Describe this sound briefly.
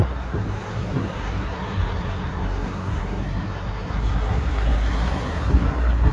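Cars driving over a level crossing close by.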